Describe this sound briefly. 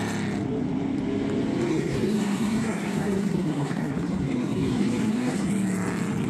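Pack of ARCA stock cars' V8 engines racing around a short oval.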